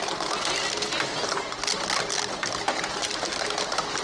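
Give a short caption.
Plastic sport-stacking cups clattering as they are rapidly stacked up and brought down, a dense run of light clicks and knocks.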